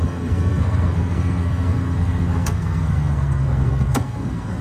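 Outboard motor on a small aluminium jon boat running under way. Its pitch sags gradually, and about four seconds in the level drops as it is throttled back, with a couple of sharp clicks.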